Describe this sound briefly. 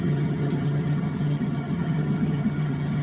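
Jet airliner cabin noise on descent, heard from a window seat by the wing: the steady rumble and drone of the underwing turbofan engines and airflow.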